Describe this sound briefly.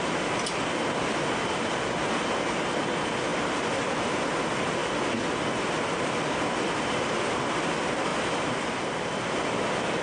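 Steady machine din of a weaving floor with looms running: a dense, even rush carrying a few faint steady tones.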